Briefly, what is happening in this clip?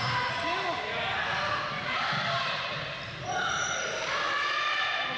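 Indistinct chatter of several voices echoing in a large sports hall, with balls bouncing and thudding on the floor.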